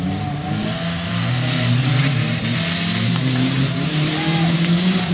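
Off-road race vehicle's engine revving hard as it drives across a sand course, its pitch rising and falling with the throttle and getting louder about one and a half seconds in.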